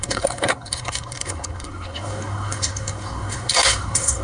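Plastic blister pack and cardboard backing of a microSD memory card being handled and pried open: scattered clicks and crackles, the sharpest about half a second in and another about three and a half seconds in.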